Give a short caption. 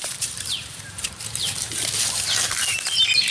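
Dry leaves and twigs rustling and crackling in irregular bursts as a young macaque forages through leaf litter on the ground.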